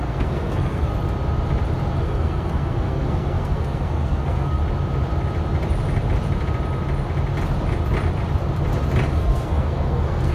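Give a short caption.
Volvo B9TL double-decker bus driving along, heard from inside the passenger cabin: a steady low engine and road rumble with a thin high whine over it and occasional light rattles from the bodywork.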